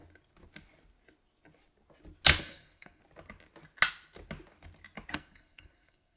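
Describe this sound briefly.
Metal clicks and clinks of a small screwdriver and the shift lever working against the GM steering column's shift-lever tension spring, compressing the spring to fit the lever.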